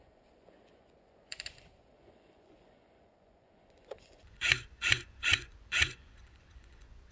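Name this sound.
airsoft gun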